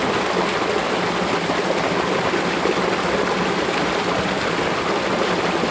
頂草南, 埔里鎮桃米里, Taiwan - Sound of water
Sound of water
Zoom H2n MS+XY